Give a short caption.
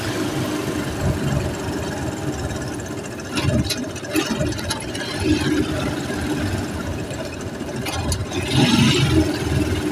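Busy street-market ambience: a steady low rumble of vehicle engines with scattered short knocks and clicks.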